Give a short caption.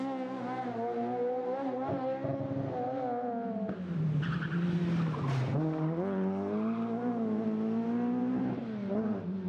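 Opel rally cars' four-cylinder engines revving hard one after another, the pitch climbing and dropping again and again through gear changes and lifts for the bends.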